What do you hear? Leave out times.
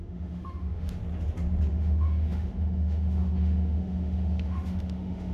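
Otis traction elevator car travelling upward.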